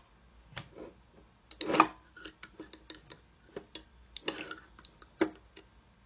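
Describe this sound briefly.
Dishes and cutlery knocking and clinking in a kitchen.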